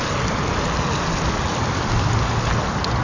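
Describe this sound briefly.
Steady rushing of water pouring through a canal gate.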